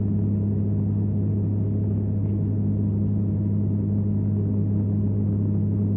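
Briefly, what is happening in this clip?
Steady cabin noise of an airliner climbing after takeoff.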